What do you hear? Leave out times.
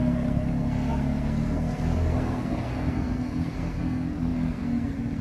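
Single-deck bus's diesel engine pulling away from the stop.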